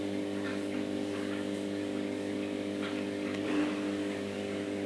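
Steady electrical hum of the aquarium's filter pumps running, with a few faint brief sounds now and then.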